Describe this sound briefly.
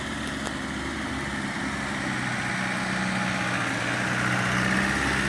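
Land Rover Defender 130's engine pulling at low revs as it drives slowly over rough, rocky ground, its pitch stepping up and down.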